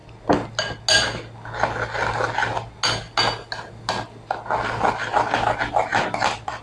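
Metal spoon stirring thick batter in a ceramic bowl, scraping and clinking irregularly against the bowl, the clinks coming faster in the second half.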